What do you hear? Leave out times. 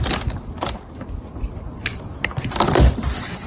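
A cardboard shipping box being cut open and unpacked: a knife faintly scraping through packing tape.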